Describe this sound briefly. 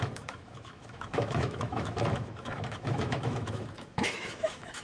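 Chinchillas moving about in a wire cage: bursts of scratching and rustling with quick runs of sharp clicks.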